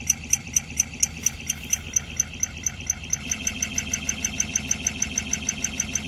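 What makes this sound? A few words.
trolling motor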